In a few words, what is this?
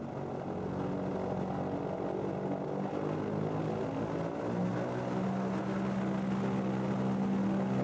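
airboat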